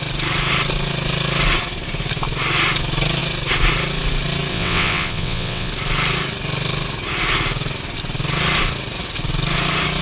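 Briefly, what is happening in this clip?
Motorcycle engine running under load in a low gear, its pitch rising and falling with the throttle as the bike works through deep mud.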